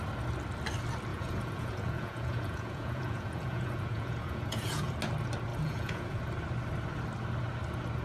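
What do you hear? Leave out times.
Pot of soup simmering on a stove while a plastic spoon stirs it.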